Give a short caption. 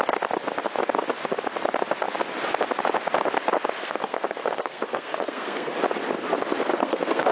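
Wind buffeting the microphone and water splashing past a moving sightseeing boat on choppy lake water: a dense crackling noise that swells and fades.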